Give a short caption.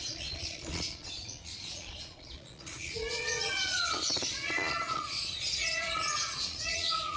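A flock of lovebirds chirping and chattering in an aviary.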